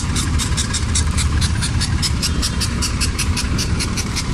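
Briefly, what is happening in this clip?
Diesel locomotive engine running with a steady low hum as the locomotive moves off slowly along the track, with a fast, even ticking sounding above it.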